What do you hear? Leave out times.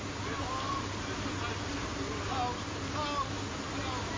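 Busy outdoor pool ambience: scattered chatter of many voices over a steady low hum and a noise haze.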